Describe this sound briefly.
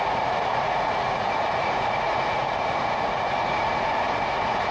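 PKP TLK passenger train running steadily on the rails, heard from aboard: a continuous rolling wheel-on-rail noise with a steady high whine over it.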